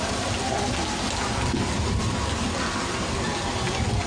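Steady outdoor background noise with a low rumble, broken by two brief thumps about two seconds in.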